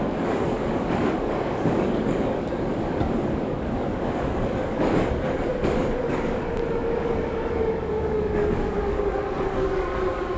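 Train running: a steady rumble with a few faint clacks, and a whine that slowly falls in pitch over the last few seconds.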